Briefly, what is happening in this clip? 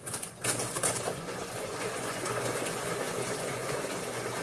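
LG front-loading washing machine's drum tumbling a load of wet towels with the door open, water sloshing and splashing in swells.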